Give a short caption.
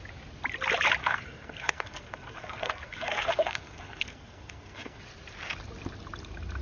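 Water gurgling and sloshing as a water-filter bag is dipped and filled in a shallow creek.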